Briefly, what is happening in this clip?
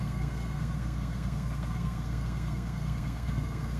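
Kubota DC-105X combine harvester's diesel engine running at a steady speed.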